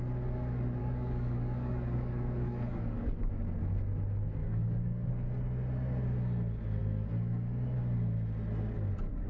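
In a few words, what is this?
backhoe engine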